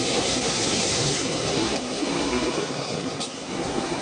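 Melbourne B-Class articulated tram running past at close range, a steady rumble and hiss from its wheels and running gear. There is a short clatter about three and a half seconds in.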